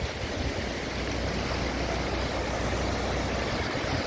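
Fast-flowing mountain river rushing over rocks: a steady, even rush of water with a low rumble underneath.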